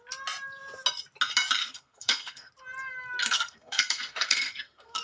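A cat meowing three times, each a drawn-out meow, over the clink and scrape of a metal spoon and fork on a plate.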